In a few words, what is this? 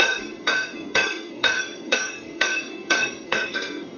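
hammer on anvil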